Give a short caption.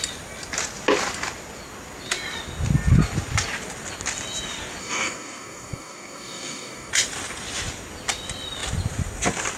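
Pruning shears snipping through woody gardenia (kaca piring) branches.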